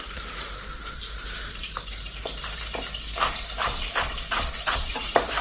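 Chef's knife slicing leeks on a wooden cutting board: sharp, quick chops about three a second, starting about two seconds in. Under them is a faint sizzle of butter bubbling in a pan.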